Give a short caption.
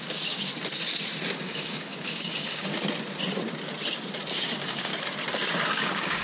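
Radio-controlled Tamiya Super Clod Buster monster truck driving on grass, its twin Tamiya Super Sport TZ electric motors and geartrain whining in spurts as the throttle is worked.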